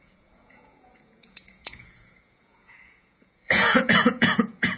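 A person coughing: a quick run of about five coughs near the end, after a few light clicks about one and a half seconds in.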